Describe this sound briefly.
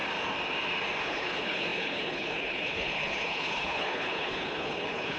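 Jet airliner's turbofan engines running steadily as it taxis on the ground: a continuous high whine over a broad rushing noise.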